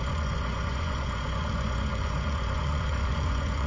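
Cessna Skyhawk's piston engine and propeller running at low taxi power, a steady, even drone.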